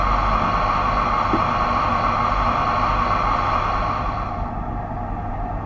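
OO gauge model train running on the layout: a steady hum and rumble that eases off about four and a half seconds in.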